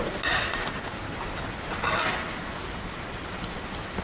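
Handling of an orange plastic rig winder while hooks are fastened to it and the fishing line is pulled taut: one sharp click about half a second in, a few faint ticks, and a brief scrape around two seconds.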